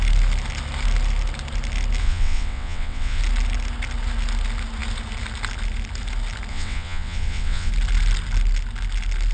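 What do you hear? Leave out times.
Jeep Wrangler engine running as it drives on a snowy road, its note stepping up and down a few times, heard from a camera mounted outside the Jeep under a steady rush of wind and blowing snow, with a few sharp ticks.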